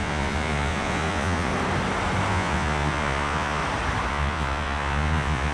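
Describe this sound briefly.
Road traffic on a multi-lane city street: cars and a van driving past, a steady hum of engines and tyres.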